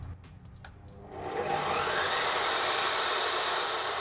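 DeWalt DW872 slow-speed metal-cutting chop saw with a 355 mm carbide-tipped blade being switched on: a few clicks, then the motor soft-starts, its whine rising over about a second to a steady free-running hum. Near the end the whine starts to fall in pitch.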